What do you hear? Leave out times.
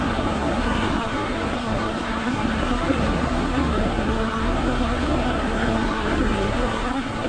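Kubota MX5200 tractor's diesel engine running steadily as the tractor drives with its front loader raised.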